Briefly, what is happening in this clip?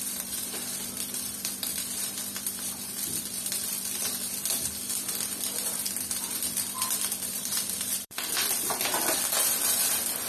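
Cold cooked white rice sizzling as it fries in a non-stick frying pan, turned and scraped with a wooden spatula.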